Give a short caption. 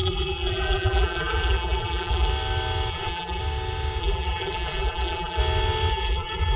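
Many motorcycle horns held down at once, making a sustained discordant chord.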